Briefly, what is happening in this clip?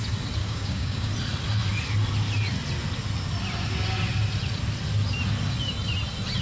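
Outdoor background with a low, on-and-off rumble.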